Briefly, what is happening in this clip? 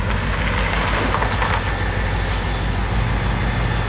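EMD SD40-2 diesel locomotive with its 16-cylinder two-stroke engine running at low power as it rolls slowly closer, a steady pulsing low rumble.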